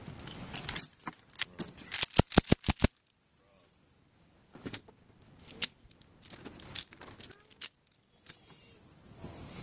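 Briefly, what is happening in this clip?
Rattling and clicking of gear handled close to the microphone, with rustling between.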